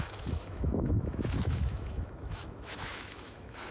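Outdoor wind rumbling on the microphone, with irregular light rustling.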